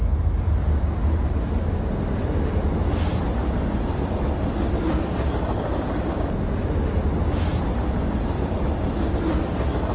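Freight train running past close by: a steady, loud low rumble of wheels on rail with a few brief higher squeals. It cuts off suddenly near the end.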